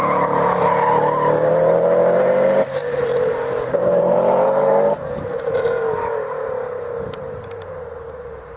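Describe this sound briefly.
Subaru Impreza WRX turbocharged flat-four engine revved hard and repeatedly through the gears, pitch climbing and falling again as the car accelerates and brakes between the cones, with tyres squealing at times.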